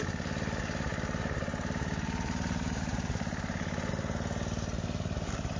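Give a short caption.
Small gas engine of a pressure washer running steadily.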